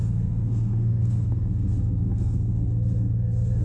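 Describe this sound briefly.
Dodge Ram pickup's engine idling steadily and smoothly soon after a cold start from long storage.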